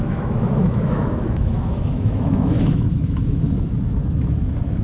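Wind buffeting the microphone, a steady low rumble, with one sharp click near the end.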